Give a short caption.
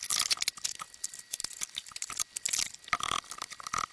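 Cardboard comic book mailer being opened by hand: faint, scattered clicks, crinkles and scraping of tape and cardboard.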